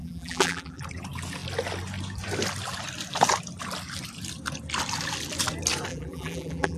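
Shallow water trickling and sloshing as hands grope among mangrove roots, with scattered small splashes and clicks.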